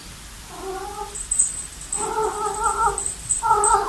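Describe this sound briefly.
Orange tabby cat giving four drawn-out, wavering meows while carrying its fetch toy in its mouth, the last call the shortest and loudest.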